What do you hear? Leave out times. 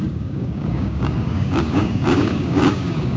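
Several motocross bikes racing, their engines rising and falling in pitch together.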